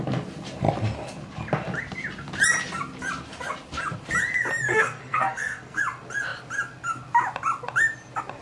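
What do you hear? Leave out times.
Cavalier King Charles Spaniel whimpering.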